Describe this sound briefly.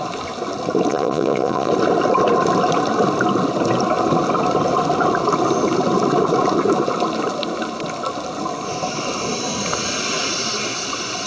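Underwater sound through a dive camera's housing: a scuba diver's exhaled bubbles gurgling in bursts.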